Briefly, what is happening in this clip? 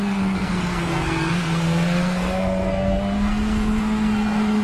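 2019 BMW S1000RR's inline-four engine, fitted with an Akrapovic exhaust, heard from onboard while riding on track.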